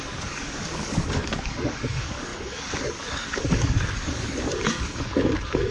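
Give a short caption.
Transition Patrol Carbon mountain bike descending a rough technical trail: gusts of wind buffet the chest-mounted camera's microphone over the rush of tyres on dirt, with frequent knocks and rattles from the bike.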